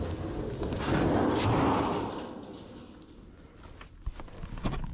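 A discarded metal clothes dryer being shoved aside on rocky ground: a loud scraping rush about a second in, then a few separate knocks and thuds near the end.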